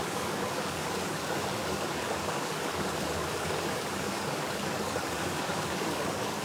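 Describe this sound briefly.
Steady rush of flowing stream water.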